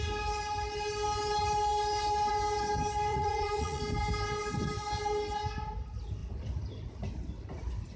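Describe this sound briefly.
Indian Railways train horn held in two long steady blasts.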